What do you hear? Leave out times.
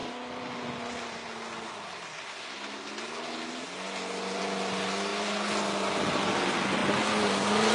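VW Beetle air-cooled flat-four engines revving while driving through mud, the engine note repeatedly rising and falling in pitch.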